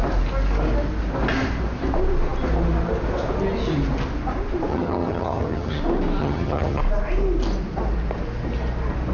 We are joining here a guided tour through the city’s art and artists’ quartiers, the “Martin-Luther Viertel” in Hamm. Chairman Werner Reumke leads members of the area’s support associations (“Förderverein des Martin-Luther-Viertels”) through the neighborhood. Only two weeks to go till the big annual Arts-Festival “La Fete”…
Wir folgen hier einer ausserordentlichen Stadtführung durch das Martin-Luther-Viertel, das Kunst und Künstlerviertel der Stadt. Werner Reumke, Vorsitzender des Fördervereins begeht das Quatier zusammen mit Vereinsmitgliedern. Nur noch zwei Wochen bis zum grossen jährlichen Kunst- und Kulturfest “La Fete”…
recordings are archived at: